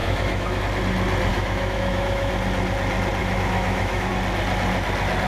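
Boat's inboard diesel engine idling steadily in its engine bay.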